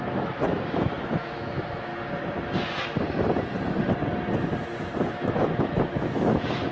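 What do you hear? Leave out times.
Distant freight train running across an elevated bridge: a steady rumble from the diesel locomotive and rolling tank cars.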